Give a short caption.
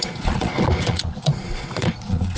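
A brake controller wiring adapter cable and its plastic plug being handled and worked onto a keyed connector under a dashboard: irregular small clicks, taps and rattles of plastic and cable.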